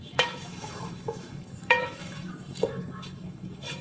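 A spoon knocking against the pot of pumpkin and chana dal while stirring: two sharp ringing clinks, about half a second and two seconds in, with lighter taps between, over a low steady hum.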